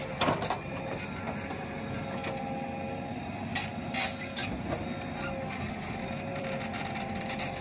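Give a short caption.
JCB backhoe loader running steadily with a constant, slightly wavering whine while its backhoe digs a pit and dumps soil. Scattered short knocks and clanks come from the working arm and bucket.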